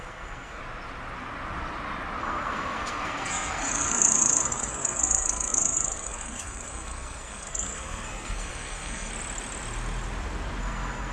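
Street traffic, with cars passing. A high-pitched hiss comes in about three and a half seconds in and stops about six seconds later.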